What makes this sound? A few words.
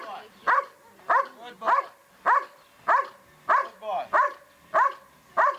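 dog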